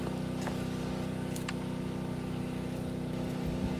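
A portable generator's engine running at a steady, even hum, with a couple of light ticks from handling at the wooden beam.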